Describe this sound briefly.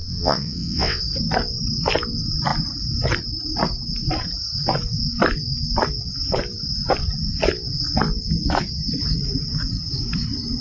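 A steady, high-pitched chorus of night-singing insects runs throughout.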